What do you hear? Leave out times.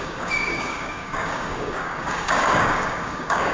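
Table tennis ball clicking off the bats and bouncing on the table: a string of sharp, irregularly spaced clicks, with a few short high squeaks mixed in.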